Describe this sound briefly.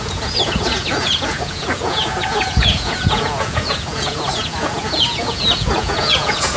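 A flock of chickens feeding.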